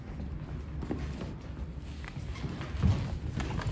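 Footsteps of shoes on a hard stone-tiled floor, a few uneven steps, over a steady low hum. A louder low thump comes about two and a half seconds in.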